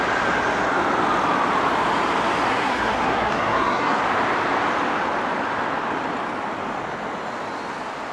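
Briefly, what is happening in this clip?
UK emergency vehicle siren.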